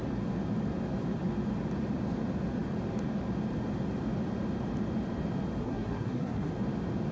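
Steady, low drone of cabin noise aboard an Airbus A380 in flight, from its engines and the air rushing past the fuselage. It cuts in suddenly at the start.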